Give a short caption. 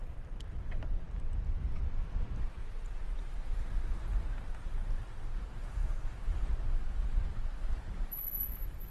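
Wind rumbling and buffeting on the microphone during a bicycle ride, over a faint hiss of rolling.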